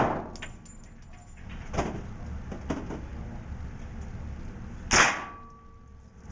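Rifle shots from an AR-style rifle on an indoor range: a loud shot at the start and another about four and a half seconds in, each trailing off in the range's echo, with two fainter shots between them.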